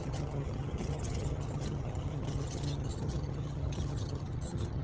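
Steady low outdoor rumble with faint, irregular scratchy ticks over it.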